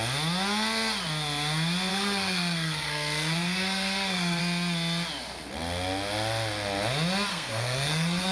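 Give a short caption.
Two-stroke chainsaw cutting through the base of a big dead pine tree, its engine pitch wavering as the chain bogs under load and picks up again.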